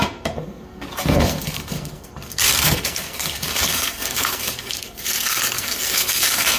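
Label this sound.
plastic bag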